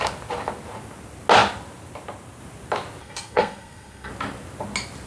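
African grey parrot clambering on its wire cage, beak and claws clicking and knocking on the metal bars: a crackly cluster at the start, the loudest knock just under one and a half seconds in, and a few lighter clicks after.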